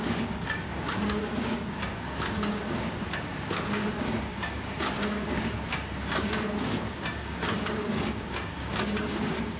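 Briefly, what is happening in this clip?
Automatic folder gluer stitcher for corrugated boxes running.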